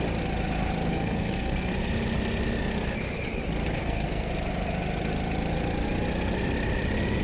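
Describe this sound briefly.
Indoor rental kart's engine heard from onboard, loud and close.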